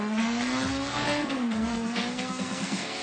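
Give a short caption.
Car engine revving hard.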